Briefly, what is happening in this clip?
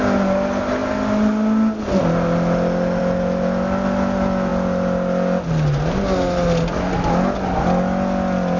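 Peugeot 305 GTX's four-cylinder petrol engine driven hard, heard from inside the cabin. The revs climb and drop again and again, with several sudden falls in pitch.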